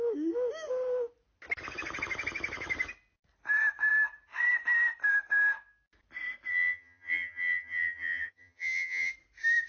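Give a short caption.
Beatboxer's mouth whistles.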